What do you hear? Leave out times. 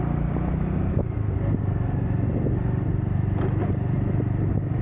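Motorcycle engine running steadily as the bike rides along, heard from the rider's seat.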